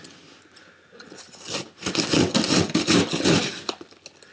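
Cardboard shipping box being cut and opened with a pocket knife: after a quiet start, a quick run of scraping and ripping strokes about two seconds in.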